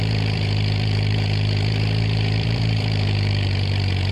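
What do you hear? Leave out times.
Oliver 66 tractor engine running steadily, heard close to its exhaust stack with the flapper rain cap.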